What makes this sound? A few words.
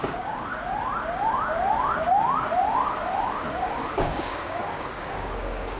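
siren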